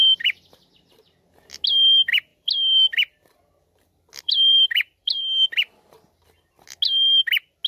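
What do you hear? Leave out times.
A caged prenjak calling loudly.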